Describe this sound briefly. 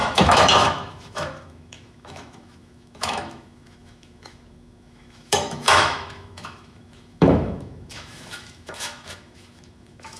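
Hand hammer striking the steel shock mount bracket on a car frame rail with sharp, ringing metal-on-metal blows.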